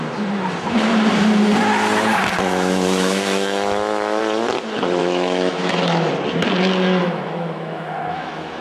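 Mitsubishi Lancer Evolution II rally car with a turbocharged 4G63 four-cylinder and dog-box gearbox, accelerating hard up and past. The engine note climbs in pitch, then breaks off sharply about two seconds in, again about halfway and again about six seconds in, as it shifts up through the gears. It fades away near the end.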